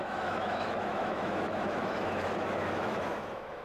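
Steady rushing background noise that eases a little near the end.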